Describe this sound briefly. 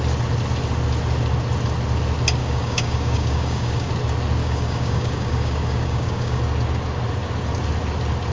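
Parked semi truck's diesel engine idling, a steady low hum. Over it, scattered sharp pops from turkey bacon frying in a pan.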